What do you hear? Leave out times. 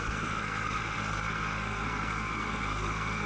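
Diesel engine of a Shantui mini crawler bulldozer running steadily as it pushes earth.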